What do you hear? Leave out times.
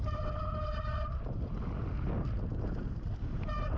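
Wind buffeting the microphone of a bike-mounted action camera, mixed with a downhill mountain bike's tyres and frame rattling over a rocky dirt trail, loud and steady throughout.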